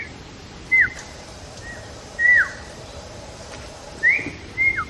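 A bird giving short whistled calls, about six in all, most of them a brief note that swoops sharply downward and a couple that rise; the loudest comes about two seconds in.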